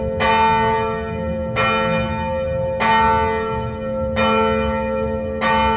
Aalst, België - Aalst bells
The Aalst church bells and terrible distant sound of the local market (but all the city is like that).